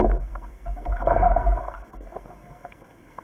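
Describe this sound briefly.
Underwater handling and swimming noise picked up by a speargun-mounted camera.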